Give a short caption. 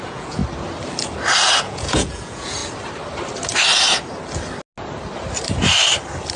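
A kitten hissing.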